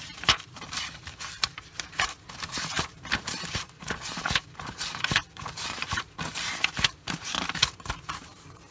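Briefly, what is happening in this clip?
Paper rustling and crackling close to the microphone as notebook pages and banknotes are handled, in a rapid, irregular run of rustles and clicks.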